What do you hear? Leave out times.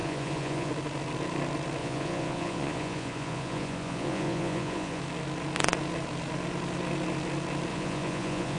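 Multirotor copter's motors and propellers humming steadily in flight, the pitch wavering slightly as the throttle changes, heard over the FPV video link.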